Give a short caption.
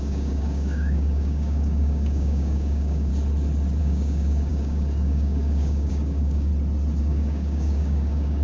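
A NABI 45C-LFW city bus under way, heard from inside the cabin: a steady low engine drone with scattered rattles and knocks.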